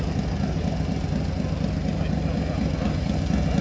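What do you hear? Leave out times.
Outdoor crowd chatter over a steady low rumble like a running engine.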